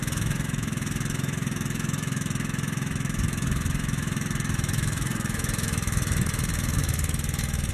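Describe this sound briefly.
Engine of the Mountaineer, a walk-behind machine fitted with a snow cannon, running steadily under load while it throws snow.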